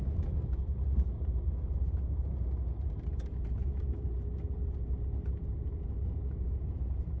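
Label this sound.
vehicle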